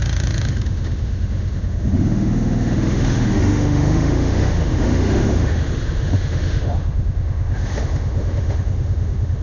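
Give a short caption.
Kawasaki KVF 750 Brute Force ATV's V-twin engine running steadily, rising and falling in pitch several times as the throttle is opened and closed.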